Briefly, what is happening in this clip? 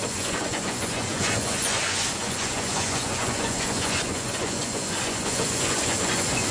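W-class steam locomotive running, heard from its footplate.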